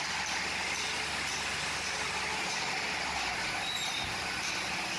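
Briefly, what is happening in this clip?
Heavy diesel construction machinery running steadily, a constant engine drone with broad machine noise over it.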